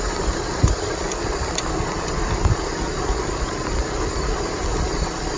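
Wind rumbling and buffeting on the microphone while the camera moves fast along a path, with a few louder low knocks. A faint, steady, high insect trill runs underneath.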